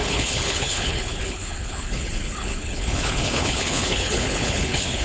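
Double-deck passenger coaches rolling past close by: a heavy, steady rumble of wheels on rail, with some knocks and a thin high wheel squeal over it.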